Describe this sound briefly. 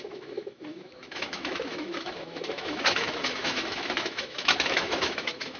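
Domestic pigeons cooing continuously in a loft, several birds at once, with a few short clicks mixed in.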